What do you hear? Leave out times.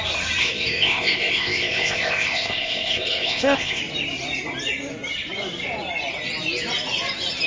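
Many caged greater green leafbirds (cucak hijau) singing at once: a dense, unbroken chorus of high, rapid chirps and trills, with people's voices murmuring underneath.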